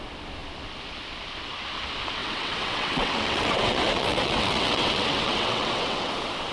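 Sea surf breaking and washing up a pebble beach: a steady hiss that swells to its loudest about halfway through, then eases off.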